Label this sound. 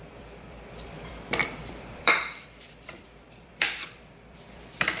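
vegetable peeler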